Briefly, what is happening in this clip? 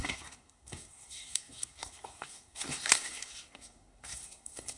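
Glossy paper pages of a thick catalogue being turned and handled: repeated, irregularly spaced rustles and flips.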